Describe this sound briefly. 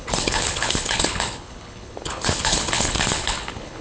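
Hair-cutting scissors snipping through hair over a comb.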